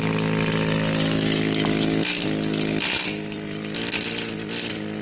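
Rusty pneumatic chipping hammer running on compressed air with a steady mechanical buzz. Its trigger cannot turn it on and off. About two seconds in, the buzz falters and runs rougher and quieter, then steadies again near the end.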